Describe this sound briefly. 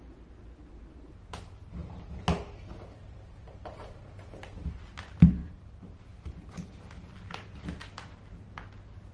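A pair of white sneakers dropped one at a time onto a wooden floor.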